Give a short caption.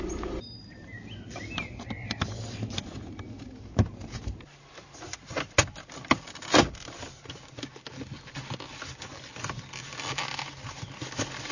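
Scattered clicks, knocks and rattles of plastic centre-console trim and the gear lever being handled as the console and leather gear gaiter are refitted around a newly fitted short shifter, with a low steady hum under part of it.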